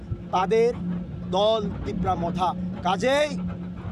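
A man's voice speaking in short phrases over a steady low hum.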